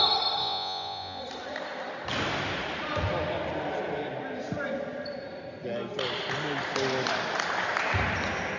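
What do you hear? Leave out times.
A basketball dribbled and bouncing on a wooden sports hall floor during play, with players' voices calling out, all echoing in the large hall.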